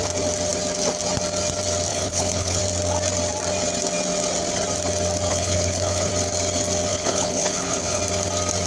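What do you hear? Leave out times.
Stick (SMAW) welding arc crackling and hissing steadily as an electrode lays the capping pass on a 10-inch carbon steel pipe. Underneath is a steady machine hum.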